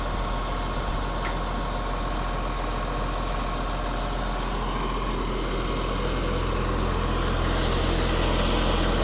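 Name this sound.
diesel engine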